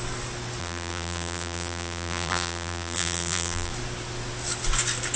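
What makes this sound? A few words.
foam board handling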